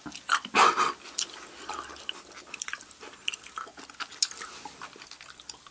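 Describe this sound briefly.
Close-up crunching and chewing of Oreo O's chocolate cereal eaten from milk, in many short crisp crunches; the cereal is still crisp after soaking about five minutes.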